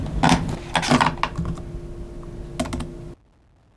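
Typing on a laptop keyboard in short bursts: a loud clatter of keys about half a second in, another run around a second in, and a couple of keystrokes near three seconds. The sound then cuts off to dead silence.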